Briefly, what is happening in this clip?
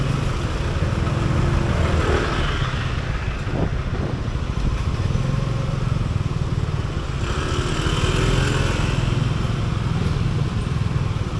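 Motor scooter riding in slow city traffic: its small engine running under a steady low rumble of road noise.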